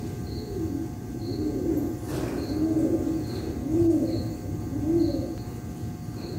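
Pigeon cooing over and over, one low coo about every second, with a faint high chirp repeating at a similar pace.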